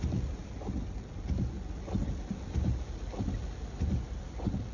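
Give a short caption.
Heavy rain drumming on a car's roof and windshield, heard from inside the cabin, with many uneven low knocks.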